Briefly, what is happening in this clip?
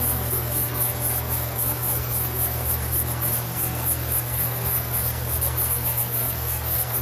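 High-pitched insect chorus chirping in rapid, steady pulses, over a constant low hum.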